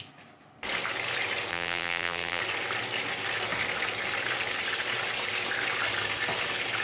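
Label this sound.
frying oil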